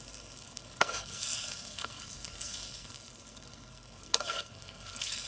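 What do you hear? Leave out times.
Metal spoon scraping through a hot sauté pan as chicken marsala and its sauce are spooned out, with the sauce sizzling in soft swishes.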